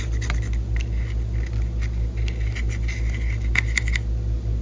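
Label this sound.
eyeshadow palette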